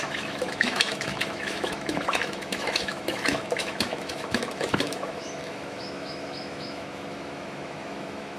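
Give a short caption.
7 Up poured from a plastic bottle into a pot of milk, splashing and fizzing with dense crackling.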